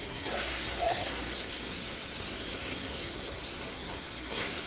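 Conveyor-belt rice cracker fryer running: a steady hiss of hot oil frying the rice slabs together with the noise of the moving metal mesh belt, with a brief knock about half a second in and another near the end.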